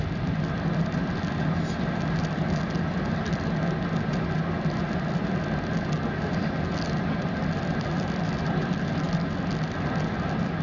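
Steady low rumble of an Airbus A380 heard inside the passenger cabin as it rolls along the runway after touchdown: engine and rolling noise.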